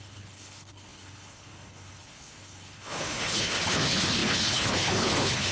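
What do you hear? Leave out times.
Garden hose spray nozzle rinsing foam off a car's painted panels with tap water.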